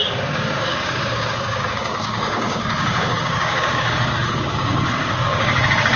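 A motor vehicle's engine running steadily over street traffic noise, with a faint regular pulsing near the end.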